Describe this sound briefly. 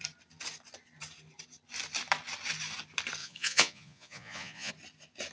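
Dry corn husks rustling and crackling as they are handled and stacked by hand.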